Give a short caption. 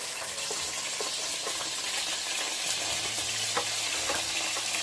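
Chopped red onions, coriander and mint sizzling in hot oil in a non-stick wok, with a wooden spatula scraping and clicking as they are pushed in and stirred.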